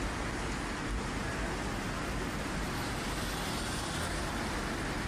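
Steady running noise of an automatic tubular fabric spreading machine travelling along a cutting table, blended with the airflow noise of wall-mounted fans.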